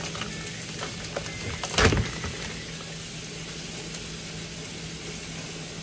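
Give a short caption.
Steady hiss from a frying pan on a lit gas burner.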